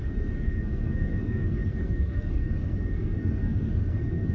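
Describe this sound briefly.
Airbus A330-300 jet engines at takeoff thrust, heard from inside the cabin beside the wing: a steady loud roar with a high whine over heavy runway rumble.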